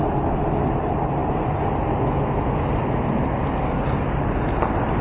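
Steady hum of road traffic.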